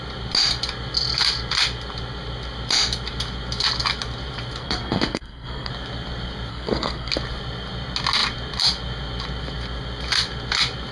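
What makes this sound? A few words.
airsoft pistol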